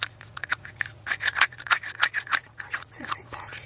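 A hollow green plastic two-piece egg handled close to the microphone. Its halves are pressed and snapped together, making a quick run of sharp plastic clicks and taps.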